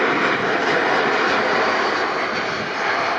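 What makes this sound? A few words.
jet airliner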